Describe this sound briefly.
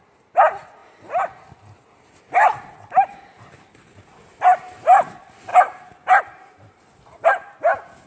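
A dog barking repeatedly in excited play: short, sharp barks, often two in quick succession.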